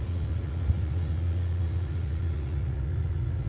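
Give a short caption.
CAT 320C excavator's diesel engine running steadily, heard from the operator's cab.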